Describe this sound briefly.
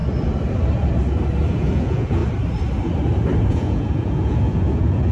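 London Underground Northern line tube train pulling out of a deep-tube platform: a loud, steady rumble of wheels on rail.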